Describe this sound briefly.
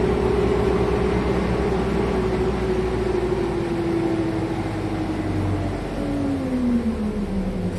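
Renault R312 city bus's diesel engine heard from on board, rising in pitch as it accelerates.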